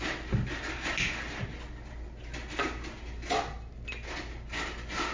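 Small plastic Snapple bottle's cap being twisted open and the bottle handled on a table: a few scattered clicks and knocks, the sharpest about a second in.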